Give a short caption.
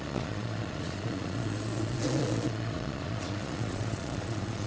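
Cobbler's shoe finishing machine running steadily, its motor and spinning sanding wheels humming.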